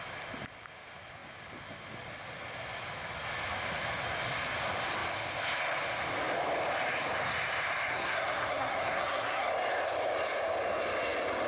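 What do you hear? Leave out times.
A turboprop airliner's engines running close by.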